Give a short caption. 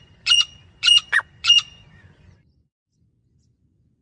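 Grey francolin calling.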